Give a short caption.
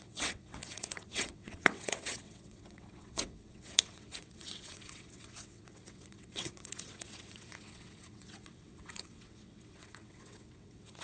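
Glossy slime being stretched, squeezed and folded by hand: irregular sharp clicks and pops as the sticky slime snaps and air pockets burst.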